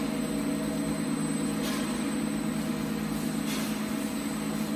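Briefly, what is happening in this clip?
BHFW-1500 double-column welding positioner's electric drive and gearbox running as the headstock slowly rotates the frame: a steady hum made of several low tones.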